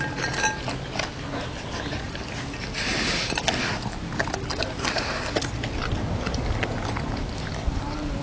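A Doberman licking and chewing food in a glass dish, with scattered small clicks of teeth and tongue against the glass and a brief hissing rush about two and a half seconds in.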